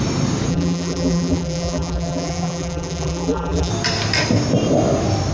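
Steady low hum of the hall, with a short burst of light clinks of small hard objects about four seconds in, followed by a few soft knocks.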